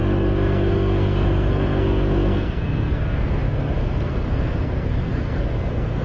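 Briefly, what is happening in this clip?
Honda PCX 125 scooter's single-cylinder engine running while riding at low speed.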